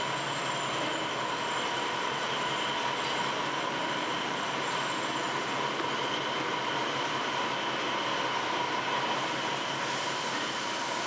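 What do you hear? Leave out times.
V-fold hand towel production machinery running: a steady mechanical clatter with a constant whine.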